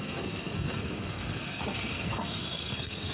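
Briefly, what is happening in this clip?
Kurigram Express passenger train running at speed, heard from an open coach door: a steady rumble and rush of wheels on rails with scattered clicks.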